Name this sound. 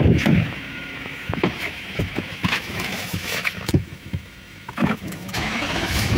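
car engine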